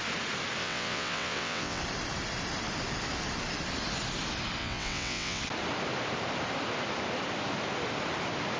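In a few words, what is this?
waterfall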